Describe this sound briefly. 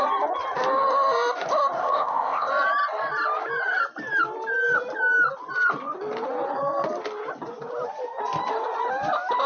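A flock of laying hens clucking, many overlapping calls at once without a break.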